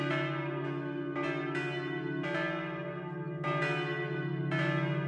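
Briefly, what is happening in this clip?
Three bronze Laudy church bells, tuned d', e' and F-sharp', swing-rung by hand with ropes from straight yokes in a wooden bell frame.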